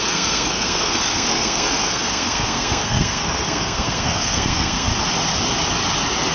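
Pond fountain: a vertical water jet splashing back into the pool, with water spilling over rock cascades, a steady hiss of falling water.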